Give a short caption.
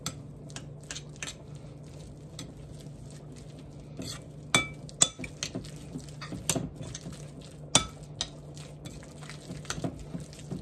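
A metal utensil clinking and scraping against a ceramic mixing bowl as diced ham and mayonnaise are stirred together into ham salad. The taps come scattered and irregular.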